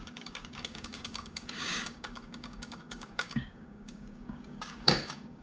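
Small hardware being handled on a desk: a quick, irregular run of light clicks and taps, a short scrape about one and a half seconds in, and one louder click near the end.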